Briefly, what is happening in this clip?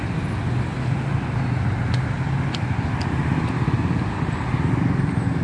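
Steady road traffic on a busy street: a continuous low rumble of car engines and tyres.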